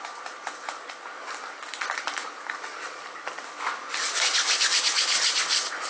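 Bare hands rubbing briskly against each other for about two seconds, a quick run of dry scratchy strokes, followed by a single sharp click near the end.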